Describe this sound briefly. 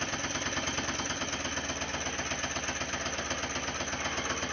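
Stuart No. 10V model steam engine running on compressed air: a rapid, even exhaust beat over a steady air hiss. It runs quietly now that its main bearings are shimmed and bolted down tight to the sole plate.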